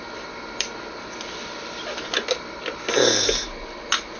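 Table-side eating noises: scattered small clicks and a louder crackle about three seconds in, from a plastic water bottle being handled after drinking and a plastic fork on takeout containers.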